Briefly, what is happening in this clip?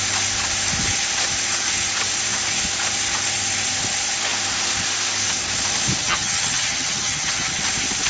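Pressure washer running, its water jet hissing steadily against wet stone patio slabs, with a steady motor hum underneath.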